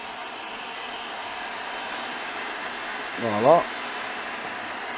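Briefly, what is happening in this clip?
Electric food processor running steadily, blending chickpeas and tahini into hummus.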